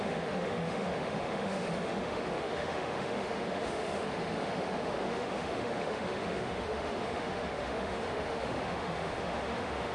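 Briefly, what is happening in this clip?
Freight train of container wagons running past on the rails, a steady rumble.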